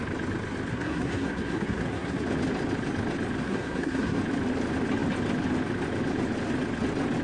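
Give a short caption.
Tractor engine running steadily, driving a Daramdale 870 compact round baler through its PTO, with a steady high whine above the engine note.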